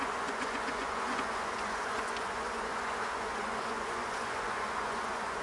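Steady buzz of a honey bee colony over the open frames of a hive, with a few faint ticks and one sharper click near the end.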